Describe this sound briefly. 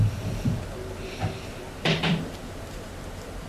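Scattered light clicks and soft knocks of handling noise around a small plastic tank.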